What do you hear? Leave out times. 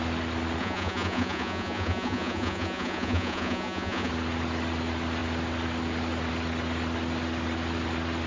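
Single-engine Cessna 172's piston engine and propeller running steadily in flight: a constant drone with a low hum and a steady tone that never changes.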